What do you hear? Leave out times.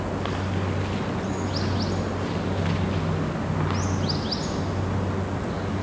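Steady low background hum with small birds chirping: three short bursts of two or three high, quickly falling chirps. A few faint knocks in between.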